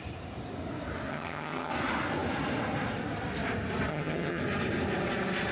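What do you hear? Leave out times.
Military fighter jet flying low overhead.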